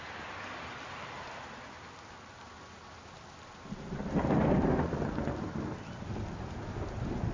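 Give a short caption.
Steady rain.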